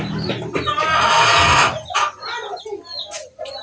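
Chickens clucking: a loud, harsh stretch that ends about two seconds in, then short scattered calls.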